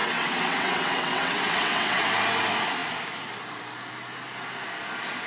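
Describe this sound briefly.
Road traffic driving past.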